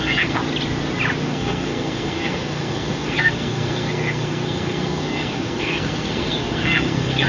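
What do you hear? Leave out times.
A guineafowl flock calling with many short, scattered chirps.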